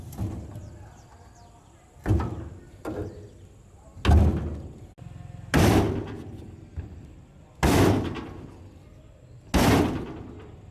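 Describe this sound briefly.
Repeated heavy blows of a metal tool on the rusted steel cargo bed of an old Daewoo truck being knocked apart for restoration.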